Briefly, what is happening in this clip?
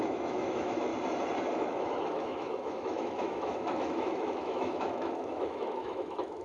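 Elmo GS 1200 Super 8 sound projector running a stereo test film, a steady unbroken mechanical running noise.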